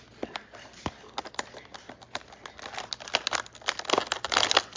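Cardboard advent calendar door being pushed in and torn open along its perforations: a run of small cardboard crackles and tears that grows busier and louder toward the end.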